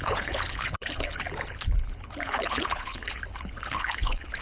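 Kayak paddling: the paddle blades dip and splash in irregular strokes, with water trickling off them, over a low wind rumble on the microphone.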